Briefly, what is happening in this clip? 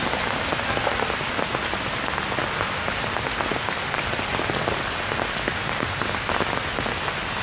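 Steady rain falling, with many individual drops tapping sharply through it.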